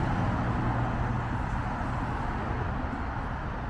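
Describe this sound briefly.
City street traffic noise with cars passing.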